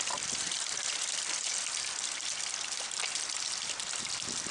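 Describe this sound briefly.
Falling water.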